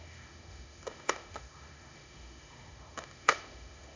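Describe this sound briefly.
Clear plastic battery case being handled and snapped open: about ten scattered sharp plastic clicks and taps.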